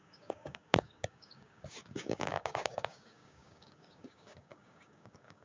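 Indian ringneck parakeet clicking and scraping on a wire cage: a few sharp clicks, the loudest about half a second in, then a scratchy run of rapid clicks from about one and a half to two and a half seconds in, and a few faint ticks after.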